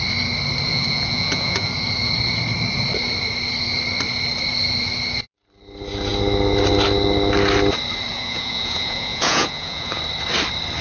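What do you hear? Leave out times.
Crickets trilling in one steady high-pitched note, with faint scattered clicks.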